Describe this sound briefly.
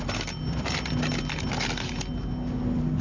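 Rapid clicking and clattering of ice cream pints being pulled off freezer shelves, over a low steady hum.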